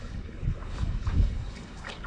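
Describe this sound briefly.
Water lapping and splashing against a canoe hull as it moves downriver, with gusty wind rumbling on the microphone.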